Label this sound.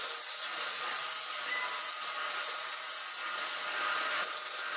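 wood lathe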